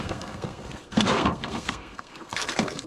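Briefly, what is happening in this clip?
Irregular knocks, clunks and rustling from handling a freshly caught redfish and gear on a kayak.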